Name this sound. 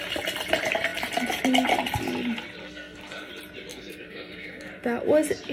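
pouring water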